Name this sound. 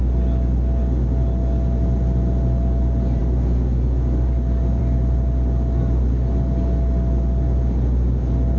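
jet aircraft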